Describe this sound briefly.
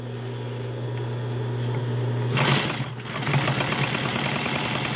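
Consew 206RB walking-foot industrial sewing machine, its motor humming steadily.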